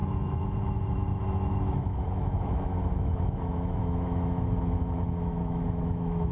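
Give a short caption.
Yamaha motorcycle engine running at a steady cruising speed, heard from the bike itself, under heavy wind noise. The engine note drifts slightly up and down with no sharp revving.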